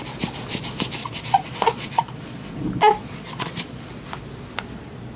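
Baby's small breathy grunts and squeaks, with one short, loud squeal about three seconds in and faint soft clicks between.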